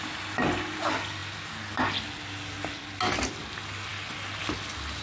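A steel slotted spoon clinking against an iron kadhai three times, with a few lighter taps, as gujiya are turned in hot oil. Under it, a faint sizzle of the gujiya frying on a low flame.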